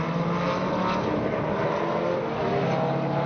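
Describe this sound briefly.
Porsche 908/3's 3.0-litre flat-eight racing engine running hard on track.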